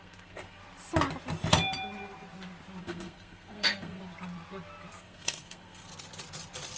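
Metal kitchenware clinking: a few sharp clinks about one and a half seconds in, one leaving a short ring, another around three and a half seconds in, then a quicker run of light clicks and taps near the end.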